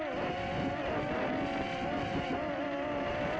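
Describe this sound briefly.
Walkera QR Ladybird quadcopter's small electric motors whining, heard close up from a camera mounted on the quad. Several pitches waver up and down together as the motor speeds change.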